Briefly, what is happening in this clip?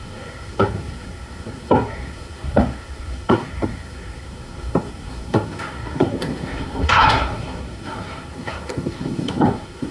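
A seashell knocking and clicking against a glass shelf as it is handled: about a dozen irregular hard taps.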